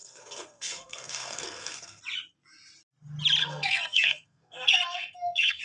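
Rustling and scraping with a few sharp clicks for about two seconds, then budgerigars squawking and chattering in quick, shrill bursts through the second half.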